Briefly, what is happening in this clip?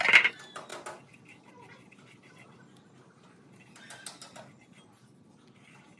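Small brush dabbing and scrubbing liquid onto an antique table fan's metal blade and dipping into a plastic cup: scattered light taps and scrapes, with a few louder knocks.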